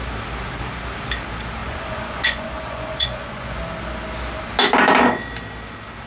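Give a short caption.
Metal hand tools and scooter CVT drivetrain parts clinking and knocking, irregular separate clanks, some ringing briefly, with two short rattling clusters, as the clutch and driven pulley assembly is taken off.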